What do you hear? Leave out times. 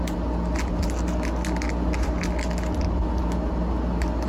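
Pokémon trading cards being handled: light, irregular clicks and taps over a steady low hum.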